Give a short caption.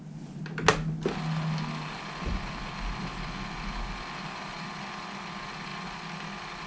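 A series of clicks and knocks as a microdrive cartridge is pushed into a Sinclair QL and keys are pressed.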